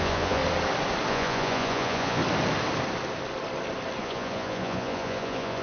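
Shallow mountain stream rushing over rocks, a steady water noise that eases a little about halfway through.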